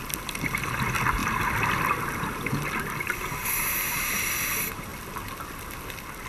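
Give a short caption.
Scuba regulator breathing heard underwater.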